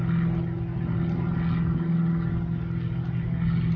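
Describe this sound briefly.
Gamebird GB-1 aerobatic monoplane's propeller and six-cylinder Lycoming engine droning through aerobatic manoeuvres, its pitch shifting as the power changes.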